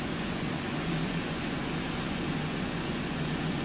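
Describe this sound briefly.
The engine and drivetrain of an Alexander Dennis Enviro 400 double-decker bus, heard from the upper deck while the bus is moving.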